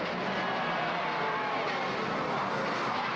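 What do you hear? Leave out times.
A pack of saloon stock cars racing together, many engines revving up and down at once in a steady, loud blend.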